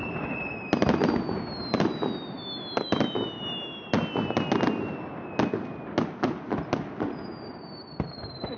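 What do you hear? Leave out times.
Fireworks going off: a rapid, irregular series of sharp bangs and crackles from bursting shells, over and over.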